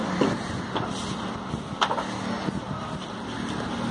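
Steady city background noise, mostly a low traffic rumble, with a single sharp click about two seconds in.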